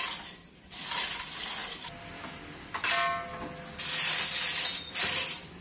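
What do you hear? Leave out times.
Manual chain hoist and its load chains rattling and clicking in irregular bursts, with metal clanks, as a heavy diesel engine hangs and shifts on it.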